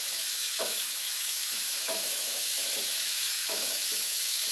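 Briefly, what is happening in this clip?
Diced pork sizzling as it fries in coconut oil in a nonstick frying pan, being browned. A wooden spatula taps and scrapes the pan over and over as the pork is stirred.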